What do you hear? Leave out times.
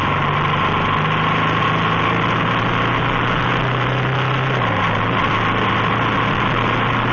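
Motorcycle engine running at road speed, its note shifting a few times, under a steady rush of wind and road noise.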